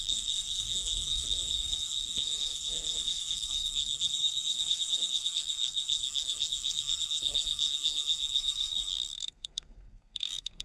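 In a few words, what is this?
fly reel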